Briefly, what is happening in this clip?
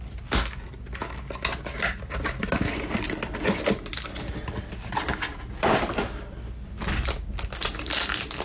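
Foil trading-card packs and their cardboard box being handled and opened: irregular crinkling and rustling of foil.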